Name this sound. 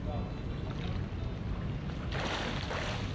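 swimming splashes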